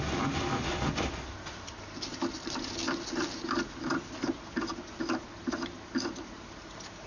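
Brass ball being unscrewed by hand from the steel thread on the end of a lathe mandrel: a run of small irregular clicks and scrapes from the thread and handling.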